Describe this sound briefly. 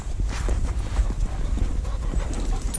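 A dog panting close to the microphone, over a steady low rumble.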